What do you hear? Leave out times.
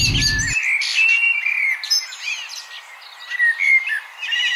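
Small birds chirping and twittering, with many short whistled notes, some sliding up or down in pitch, over a faint hiss.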